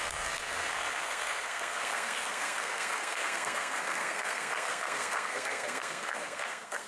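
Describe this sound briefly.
Audience applauding.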